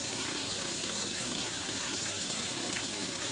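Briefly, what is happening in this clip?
Cylinder honing machine running steadily, with honing oil flowing over the work, for the finishing pass on finer stones in a BSA motorcycle cylinder bore.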